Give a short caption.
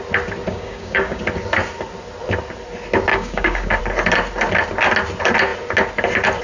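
Small incandescent bulb being unscrewed by hand from the plastic socket of a Bosch refrigerator's interior light: a run of irregular clicks and scrapes from the threaded base turning in the socket.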